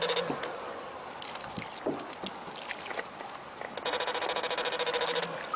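Electric fish shocker giving a loud, rapid pulsing electrical buzz, switched on in bursts. It cuts out about half a second in and comes back about four seconds in for a second and a half. In the gap there is only faint noise and a few light knocks.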